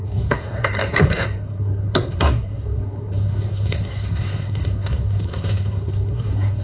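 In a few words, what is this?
knife cutting pastry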